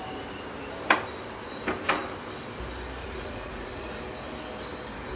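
Whole spices (bay leaf, star anise, cinnamon, cloves, fennel seeds) frying in hot oil in a pressure cooker: a steady low sizzle with a light crackle, three sharp pops, one under one and a half seconds in and two close together about a second later.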